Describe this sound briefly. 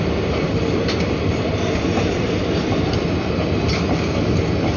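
Sleeper-class coaches of an Indian Railways express rolling past as the train departs a station: a steady rumble of wheels on rail.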